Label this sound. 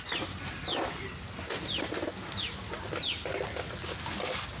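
birds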